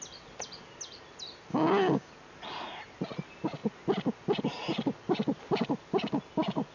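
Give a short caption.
Eurasian eagle-owls calling at the nest.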